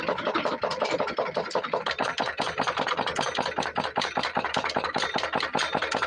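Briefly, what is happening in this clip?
Home-built alpha-type hot air Stirling engine, its diaphragm pistons driven by a solid-fuel fire, running with a rapid, regular beat; the puffing of air at each stroke comes from internal leaks.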